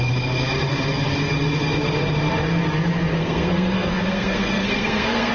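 Siemens S70 light rail train pulling away from the platform, its electric traction motors whining in a tone that rises steadily in pitch as it speeds up, over a steady running rumble.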